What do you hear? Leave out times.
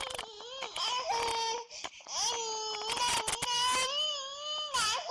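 A young child crying in long, high-pitched wails, three bouts of them with short breaks between.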